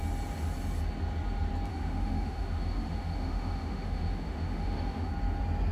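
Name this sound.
diesel locomotive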